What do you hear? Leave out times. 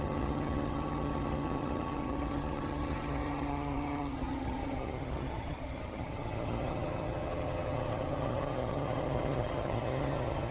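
Zontes T350X motorcycle's single-cylinder engine pulling hard at high speed, its pitch rising.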